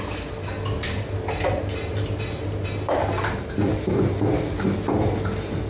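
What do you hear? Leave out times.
Light clicks and knocks of kitchen utensils handled on a countertop: a plastic tub, a spice mill and a wooden rolling pin being picked up and set down.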